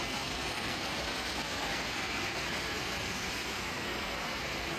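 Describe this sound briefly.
Automatic tunnel car wash running.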